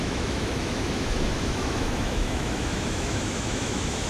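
Turbulent water rushing and churning below a dam outflow, a steady noise, with wind buffeting the microphone.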